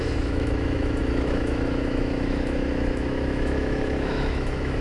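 Honda CRF300 Rally's single-cylinder engine running steadily under way on a dirt road, its pitch rising slightly as the bike gathers a little speed. The sound cuts off abruptly near the end.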